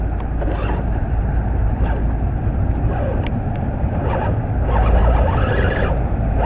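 Electric RC rock crawler's motor and geared drivetrain whining, rising and falling in pitch as the throttle is worked while the truck climbs over a log. A steady low rumble runs underneath.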